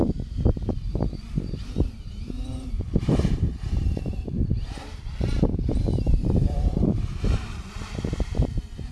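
Quadcopter's brushless motors and propellers whining, rising and falling in pitch as the throttle changes in flight, over heavy wind buffeting on the microphone.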